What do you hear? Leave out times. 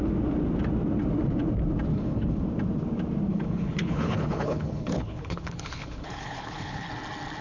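Road and engine noise inside a moving car's cabin.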